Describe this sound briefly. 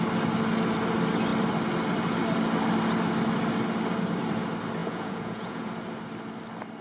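A small river ferry's engine running with a steady low hum over the rush of water.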